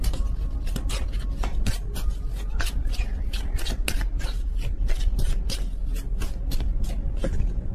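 A deck of tarot cards being shuffled by hand close to the microphone: a rapid, irregular run of card clicks and slaps, several a second.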